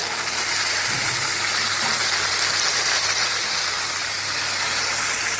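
Boiled lasoda (gunda) fruits hitting hot oil and ghee in a kadhai: a loud sizzle that starts suddenly as they go in and carries on as a steady hiss of frying while they are stirred.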